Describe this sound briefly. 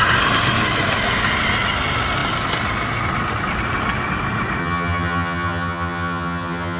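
Battery-powered 1:5 scale RC rock crawler truck driving, its electric motor and gears whining.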